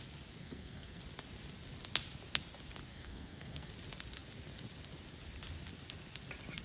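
Campfire crackling: a steady hiss broken by scattered sharp pops, the two loudest close together about two seconds in.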